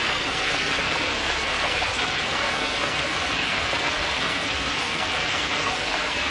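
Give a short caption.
Steady, even rushing noise of outdoor forest ambience, with no distinct events.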